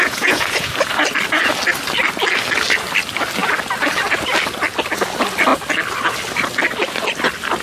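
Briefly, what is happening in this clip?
A flock of mallards quacking while they crowd in to feed, many short calls in quick succession.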